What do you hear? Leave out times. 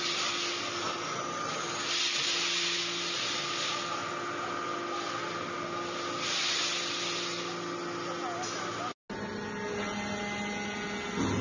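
Hydraulic metal-chip briquetting press running: a steady hum from its hydraulic power unit.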